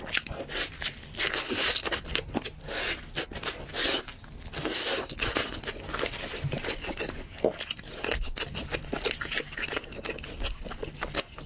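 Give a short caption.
Close-miked eating sounds: biting and chewing grilled chicken, with wet chewing and irregular crunching and crackling throughout.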